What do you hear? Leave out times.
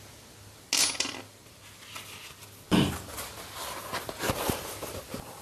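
Leather and small metal parts handled on a workbench.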